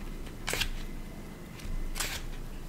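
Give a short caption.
Pages of a small paper guidebook being leafed through: faint rustling with a few sharp page flicks.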